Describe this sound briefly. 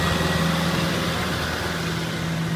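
Tractor diesel engine running steadily under load while working a flooded rice paddy.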